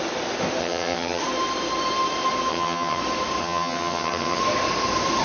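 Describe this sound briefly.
BART train's propulsion whine as the train moves slowly along the platform.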